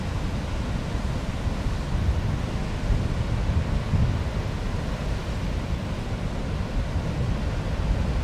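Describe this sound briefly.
Steady rushing noise of breaking ocean surf mixed with wind, heaviest in the low rumble and without a break.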